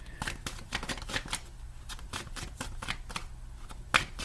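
An oracle card deck being shuffled by hand: a quick, irregular run of card snaps and flicks, with a louder snap near the end. A steady low hum lies underneath.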